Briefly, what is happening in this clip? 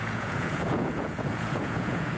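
Jeep Wrangler's engine running as it wades through a deep muddy water hole, water sloshing and splashing around it, under heavy wind buffeting on the microphone.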